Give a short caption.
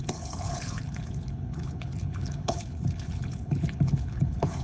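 A spoon stirring a thick mixture of chicken, cream of mushroom soup and sour cream in a stainless steel bowl: wet squishing.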